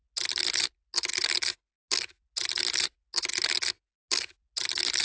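Poker chips being shuffled by hand: repeated bursts of rapid clicking clatter, each lasting up to about half a second, with short silent gaps between. The bursts fall in a repeating pattern of one brief burst followed by two longer ones.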